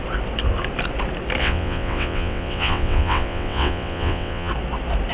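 Close-up crunching and chewing of crispy fried pork rinds (chicharon), heard as irregular sharp crackles several times a second.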